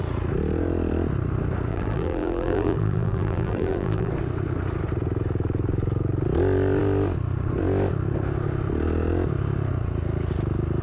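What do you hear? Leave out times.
Dirt bike engine running under load as the bike is ridden, the revs rising and falling again and again with throttle and gear changes.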